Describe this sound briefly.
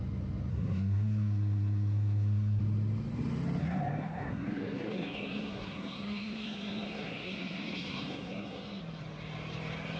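Two pickup trucks, a heavy-duty 2500 and a Ford Lariat, launching off the drag strip line and accelerating down the track.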